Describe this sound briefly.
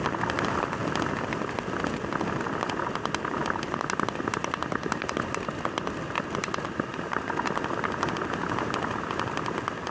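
Raindrops ticking constantly on the camera, over the steady rush of wind, road and engine noise from a motorcycle riding in the rain.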